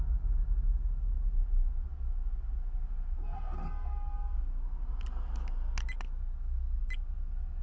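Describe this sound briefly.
Low rumble of a car's engine and road noise inside the cabin, picked up by a dashcam microphone.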